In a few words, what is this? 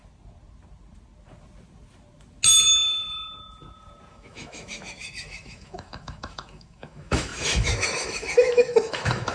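bell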